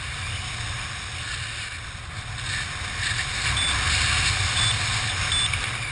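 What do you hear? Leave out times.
Wind rushing over a camera's microphone during a parachute descent under an open canopy: a steady low rumble and hiss that swells and eases in gusts.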